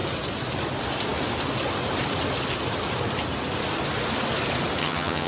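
Heavy rain pouring down on a flooded street, with fast-flowing floodwater: a steady, even hiss.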